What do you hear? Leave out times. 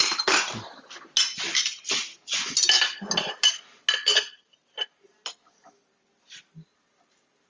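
A metal knife and spoon scraping and clinking against a ceramic pie dish while a baked chicken pot pie is cut and scooped out.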